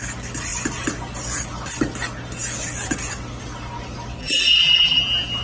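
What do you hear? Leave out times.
A metal utensil stirring dry flour and baking powder in a stainless steel mixing bowl: quick, uneven scrapes and light clinks against the bowl.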